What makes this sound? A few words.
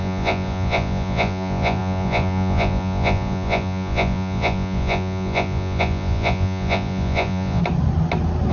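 ticking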